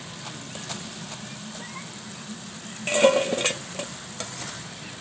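Potato fingers sizzling steadily in hot oil in a karahi during their first, half-frying stage. About three seconds in, a wire skimmer of fries is tipped into a steel bowl with a brief ringing metallic clatter, the loudest sound, with a few lighter clinks around it.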